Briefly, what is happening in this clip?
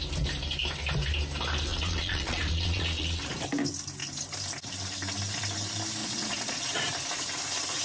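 Masa quesadillas frying in hot oil: a steady sizzle.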